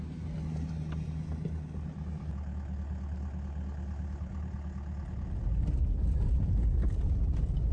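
Off-road SUV with its engine running, a steady low hum; about five and a half seconds in it gives way to a louder, rougher low rumble.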